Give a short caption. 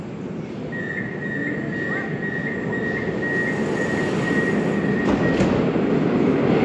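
Moscow metro 81-765.3 'Moskva' train pulling out of the station.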